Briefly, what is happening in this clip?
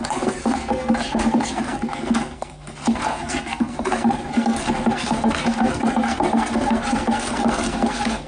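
Wet, scraping strokes of a stirrer working all-purpose filler powder and water into a paste inside its plastic tub.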